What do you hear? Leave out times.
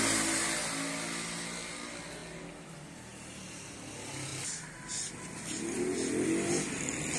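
Motor vehicles passing on the road, their engines rising and falling in pitch.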